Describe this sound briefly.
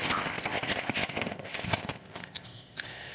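Plastic Takis chip bag crinkling as a hand rummages in it for chips.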